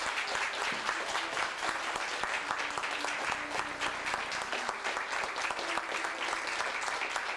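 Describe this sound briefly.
Audience applauding: many people clapping steadily, without a break.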